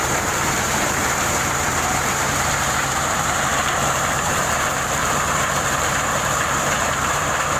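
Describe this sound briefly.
Corn sheller machine running steadily while threshing whole unhusked corn ears: a continuous mechanical drone with a steady hiss over it.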